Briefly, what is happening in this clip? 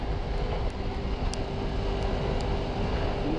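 Sport motorcycle engine running steadily at cruising speed, with heavy wind rush on the action camera's microphone.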